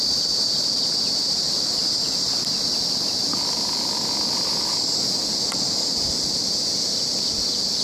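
A steady, high-pitched insect chorus buzzing without a break in dry bush. A few low bumps come right at the start, and a faint steady tone is heard briefly in the middle.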